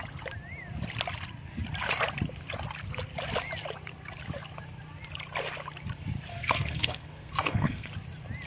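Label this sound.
water splashing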